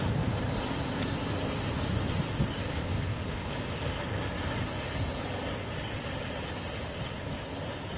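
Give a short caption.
Double-stack intermodal freight train rolling slowly by: a steady rumble and clatter of steel wheels on the rails, with a few sharp clicks and a faint high wheel squeal. It fades gradually as the cars move away.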